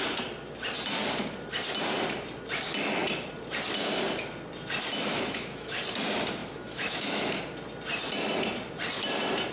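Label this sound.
power hammer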